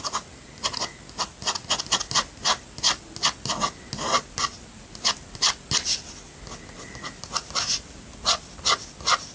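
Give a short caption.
TWSBI fountain pen nib scratching on paper in short, quick strokes, faint.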